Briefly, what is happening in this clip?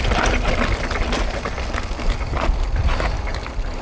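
Mountain bike riding fast down a rough dirt and rock trail: wind buffeting the camera's microphone, with tyres rolling over loose stones and the bike knocking and rattling over bumps.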